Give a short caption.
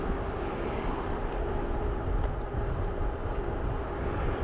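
Wind rushing over the microphone and tyre noise from an e-bike in motion.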